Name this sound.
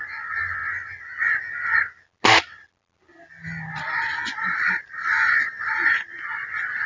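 gunshot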